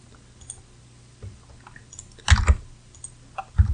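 Scattered clicks of a computer mouse, a short cluster about two and a half seconds in and another sharp click near the end, with faint ticks between.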